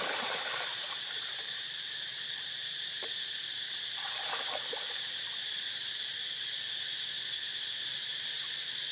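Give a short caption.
Steady high-pitched drone of insects.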